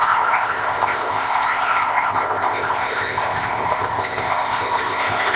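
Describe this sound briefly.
A wood lathe runs with a steady motor hum while a hand-held turning chisel scrapes against the spinning wooden spindle.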